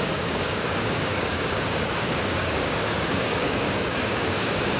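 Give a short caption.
Steady rush of water flowing into and through fish hatchery rearing tanks, an even hiss with no breaks.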